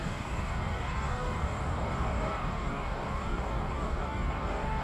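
Electric ducted fans of a radio-controlled Airbus A380 model running steadily in flight, a faint even whine over a heavy rumble of wind on the microphone.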